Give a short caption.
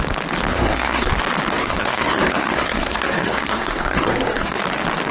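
Rain falling on an open fabric umbrella overhead.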